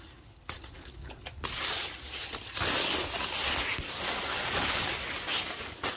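Bean vines and leaves rustling and crackling as hands push through the plants, loudest about two and a half seconds in, with a few sharp snaps.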